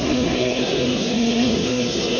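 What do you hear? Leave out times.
Modified super stock pulling tractor engine at full throttle hauling a weight-transfer sled. It revs up at the launch.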